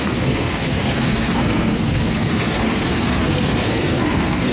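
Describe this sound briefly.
Steady noise of wind and lapping bay water, with faint distant voices.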